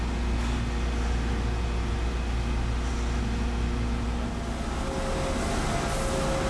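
Steady low rumbling background noise; about four and a half seconds in it changes to the hum of a steel-processing factory hall, with a steady machine tone sounding on and off.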